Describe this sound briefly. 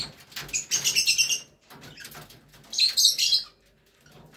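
Young cockatiels giving short chirping calls in about five bursts, with many small sharp clicks between them from beaks pecking and cracking seeds in a clay dish.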